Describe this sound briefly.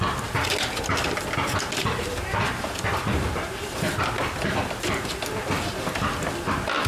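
Hand work on a classic Alfa Romeo's dashboard: irregular clicks, taps and knocks of screws, tools and trim as the dash is unscrewed and loosened.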